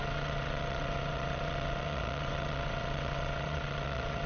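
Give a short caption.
Small gas engine of a Performance Built hydraulic log splitter running steadily while firewood is split.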